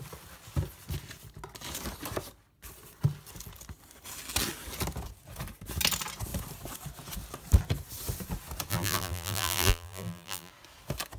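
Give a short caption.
Cardboard shipping box being handled and opened by hand, with irregular rustling, scraping and knocks of the cardboard and its packing tape.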